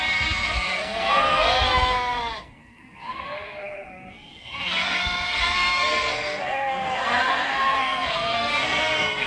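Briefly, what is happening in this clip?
A flock of sheep and goats bleating, many overlapping quavering calls one after another.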